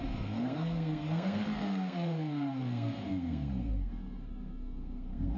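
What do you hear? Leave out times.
Hyundai Elantra four-cylinder engine.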